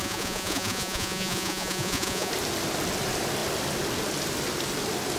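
Heavy rain falling steadily on a catamaran and the river around it, a dense even hiss with a low rumble of thunder underneath.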